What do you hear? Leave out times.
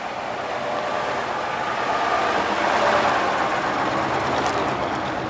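A vintage bus driving past.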